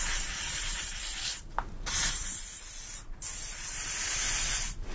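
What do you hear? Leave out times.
Aerosol can of maintenance spray hissing in three bursts, the first the longest, being sprayed to clean gear-oil sludge and metal debris from a gearbox magnet.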